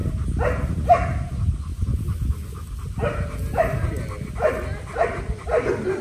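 Doberman whimpering in short, repeated pitched cries, about two a second with a pause around one and a half seconds in, while locked in a copulatory tie during mating.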